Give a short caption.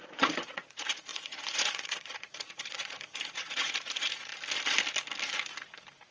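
Clear plastic packaging crinkling and rustling as a model train tender is handled and unwrapped from it.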